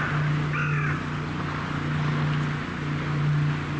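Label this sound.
crow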